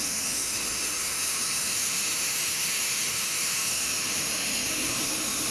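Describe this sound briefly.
Parallel twin-screw extrusion and strand-pelletizing line running, a steady machine noise with a strong high hiss over a low hum.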